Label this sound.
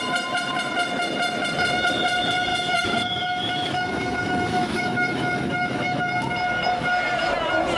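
horn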